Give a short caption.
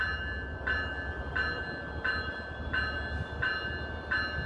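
Siemens Charger diesel locomotive of a MARC commuter train standing with its engine running, a steady low rumble.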